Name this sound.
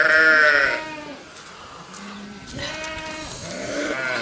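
sheep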